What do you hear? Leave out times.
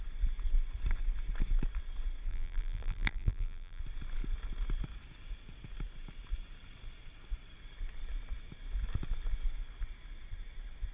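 Mountain bike rolling fast down a rocky dirt singletrack: a steady wind rumble on the action camera's microphone, with irregular sharp clatters and rattles as the bike hits rocks and roots.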